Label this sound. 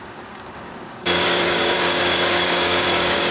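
machine motor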